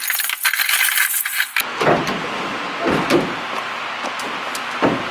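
Lures rattling and clattering inside a plastic tackle box as it is handled. Then, after a cut, a steady outdoor hiss with a few dull thumps at a pickup truck's open tailgate as someone climbs up onto it.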